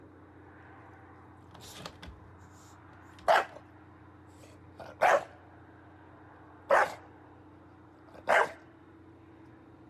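English bulldog barking four times, short barks evenly spaced about a second and a half apart, play-barking from a play bow.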